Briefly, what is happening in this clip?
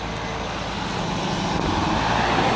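Volkswagen Transporter ambulance driving past.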